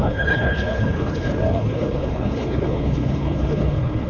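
Busy street noise: indistinct voices over the rumble of traffic, with a thin steady high tone lasting about a second and a half near the start.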